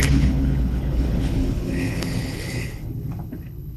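Volkswagen T5 diesel van failing to start on a cold morning: a sharp click as cranking stops, then a low hum that dies away over about three seconds, leaving a quiet cabin. The uploader puts the failure down to air in the fuel system.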